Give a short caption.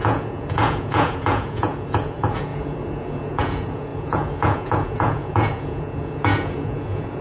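Chef's knife chopping garlic cloves on a plastic cutting board.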